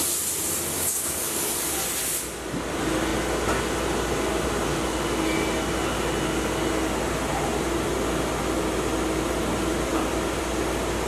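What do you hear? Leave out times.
Laser engraving station running, a steady whirring drone with a constant hum.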